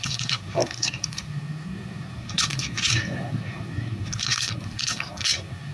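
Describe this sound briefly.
Cockatiel grinding its beak: a faint run of dry clicks and crunches in irregular clusters.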